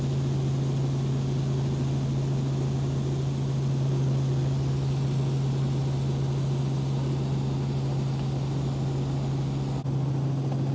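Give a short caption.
Helicopter in flight heard from inside the cabin: a loud, steady drone of engine and rotor with a strong low hum under a rushing noise.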